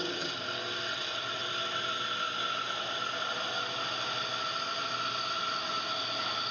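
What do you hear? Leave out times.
Central Machinery 8x12 mini wood lathe running while a round carbide turning tool cuts a spinning wood spindle: a continuous scraping, rasping cut over the lathe's steady hum. The cut drops off briefly several times as the tool eases off the wood.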